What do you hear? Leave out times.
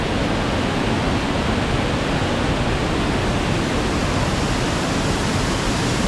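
Manavgat Waterfall, the Manavgat river falling over a low cliff, making a loud, steady rush of water.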